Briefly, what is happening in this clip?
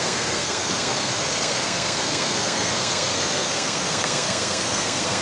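A fast, rocky stream rushing over and between boulders: a steady, even rush of water.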